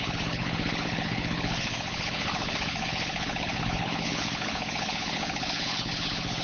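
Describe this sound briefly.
Homemade circular sawmill running at a steady pitch, its large spinning blade ripping lengthwise through a log.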